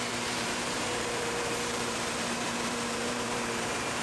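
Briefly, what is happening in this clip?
Dry ice production machinery running steadily: a loud, even hiss with a humming tone that swells and fades at intervals.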